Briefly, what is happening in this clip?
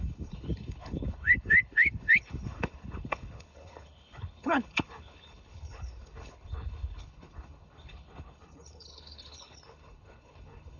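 Short, high, rising animal squeaks.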